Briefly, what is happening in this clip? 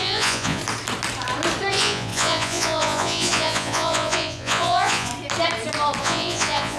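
Hand claps, many and irregular, over the chatter of children's and adults' voices.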